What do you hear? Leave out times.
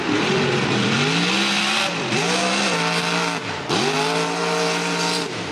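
Supercharged mud truck engine revving hard, its pitch climbing and dropping again and again as the throttle is worked.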